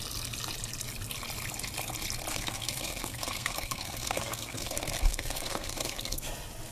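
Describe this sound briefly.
Meat sizzling as it fries in a pot, stirred with a wooden spoon that scrapes and knocks against the pan.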